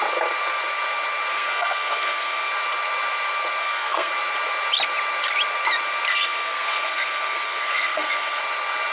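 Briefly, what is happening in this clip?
Small clicks, taps and scrapes from a screwdriver and hands working on a mini RC crawler chassis.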